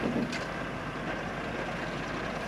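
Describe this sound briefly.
Heavy recovery vehicles' diesel engines running steadily.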